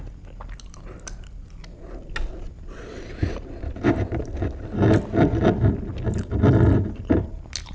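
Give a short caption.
Close-miked chewing and biting of steamed paneer momos dipped in spicy chutney, with wet mouth sounds.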